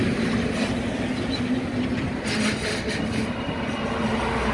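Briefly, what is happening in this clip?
Metra commuter train of stainless-steel bilevel coaches pulling into a station and rolling past at low speed, wheels and brakes squealing as it slows.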